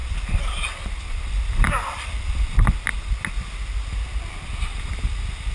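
Caver's gloves, body and helmet scraping and knocking against cave rock while squeezing through a tight crawl, over a low rumble of rubbing on the helmet camera. A few sharp knocks come between about one and a half and three and a half seconds in.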